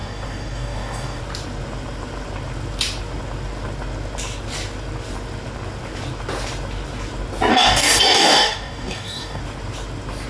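Kitchen dishes and utensils clattering for about a second, roughly seven and a half seconds in, with a few faint clicks before it, over a low steady hum.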